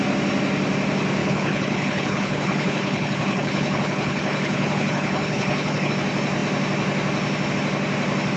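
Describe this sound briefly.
Paper napkin making machine with two-colour printing running: a steady, fast mechanical clatter and hum.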